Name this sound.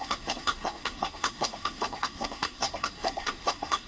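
vacuum pump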